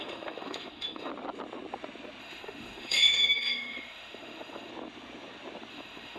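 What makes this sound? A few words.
horseshoe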